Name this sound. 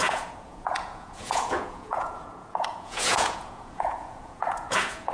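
footsteps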